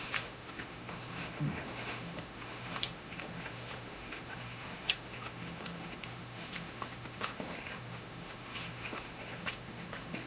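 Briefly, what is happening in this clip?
Close-miked chewing and biting of a double cheeseburger, with many short mouth clicks scattered through. A low steady hum runs underneath.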